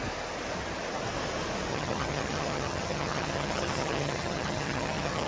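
Rushing river rapids: a steady, loud wash of whitewater over rocks.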